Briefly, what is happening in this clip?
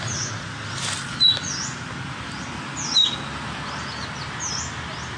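Birds calling in woodland.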